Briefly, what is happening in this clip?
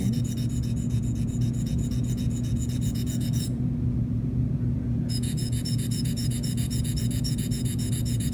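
Steel blade of a Nevi 2 dental sickle scaler scraping against a handheld sharpening stone in quick, even, rasping strokes as its cutting edge is sharpened.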